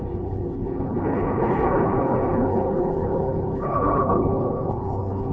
Soundscapes > Other
Text-AeoBert-Pad-05
A homemade elecric aeolian harp set up during a storm in Midlothian Scotland. These are some of the highlights from a 12 hour recording the reflect the violence and strength of the storm we had. The harp was set up on the roof of a shed and bore the brunt of the storm.